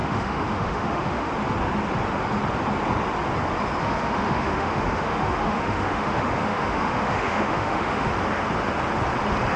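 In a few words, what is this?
ambient noise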